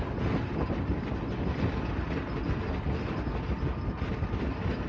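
Steady rumbling running noise of a moving vehicle.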